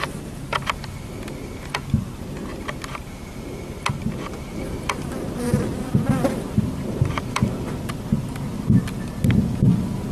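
A steady buzzing hum under sharp clicks every second or so, with dull low thumps coming more often in the second half.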